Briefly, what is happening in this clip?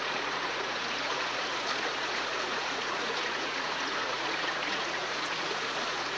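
A creek running over rocks: a steady, even rushing of water that does not change, with a faint low hum underneath.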